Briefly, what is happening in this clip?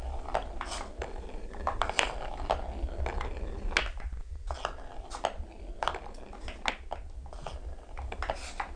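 Large wooden balls rolling along a curved wooden marble-run track: a steady low rolling rumble with frequent sharp clacks as the balls knock against one another and the wooden pieces.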